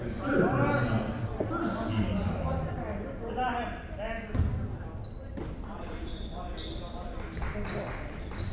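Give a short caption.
A basketball bouncing on a hardwood gym floor during play, with indistinct voices of players and spectators calling out throughout.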